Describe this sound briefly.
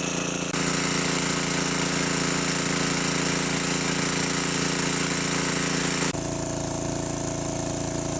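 Small engine-driven water pump running steadily. Its tone and loudness change abruptly several times.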